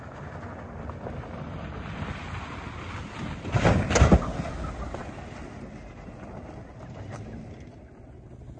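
Wind rushing over the microphone above a low rumble, with a loud gust about three and a half seconds in.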